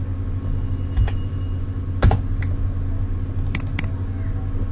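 Computer keyboard keys pressed one at a time, a handful of separate clicks with the loudest a quick double about two seconds in, as a value is typed in and entered, over a steady low hum.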